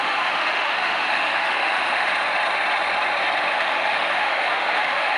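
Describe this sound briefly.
Model railway diesel locomotives running on the layout's track: a steady mechanical whir and rattle of small motors, gears and wheels on rail.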